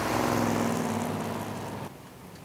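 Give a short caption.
The 1950 Allard J2's large American V8 is running as the car drives past at low speed.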